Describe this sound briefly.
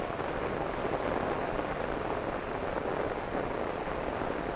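Torrential rain pouring onto wet paving, a dense steady hiss of rain hitting the pavement.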